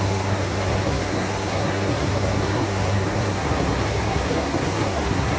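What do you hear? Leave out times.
Steady flight-deck noise of an ATR 72-500 in cruise: the constant drone of its turboprop engines and propellers with airflow hiss, heard from inside the cockpit, with a low steady hum throughout.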